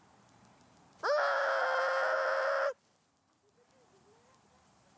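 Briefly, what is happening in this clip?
Loud fowl calls.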